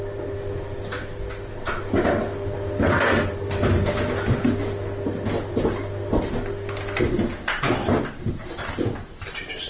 My Dining Room, Reading, UK - DIY and washing machine
We have recently been redecorating our dining room to make more space for our work things and to make it a calmer colour. I wanted us to put up a lot of shelves and the only way to mount the batons is to drill through the old plaster into the brick walls; the bricks are very strong and so we need to use the hammer drill to get into them. In this recording you can hear Mark and then me doing stints of drilling, getting up and down off the ladder, and picking screws and rawlplugs off the mantelpiece. In the background, our washing machine is churning away. A very productive morning.